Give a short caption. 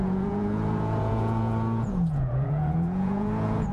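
Drift car's engine heard from inside the cabin, its revs climbing and dropping repeatedly as the throttle is worked through a slide, over the squeal of the rear tyres.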